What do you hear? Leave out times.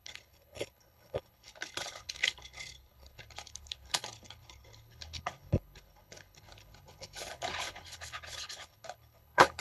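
Tablet LCD screens being taken apart by hand: thin metal frames and screen panels clicking, scraping and clattering, with tearing as adhesive layers are pulled apart. The sounds come in irregular bursts.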